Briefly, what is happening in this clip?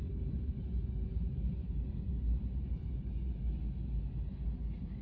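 Freight cars of a CSX local freight train, tank cars and covered hoppers, rolling past over the rails: a steady low rumble.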